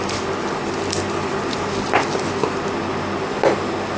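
Handling of a steel-bracelet wristwatch: light rustling and small ticks, then two sharp clicks about a second and a half apart as the watch is turned over in the hand.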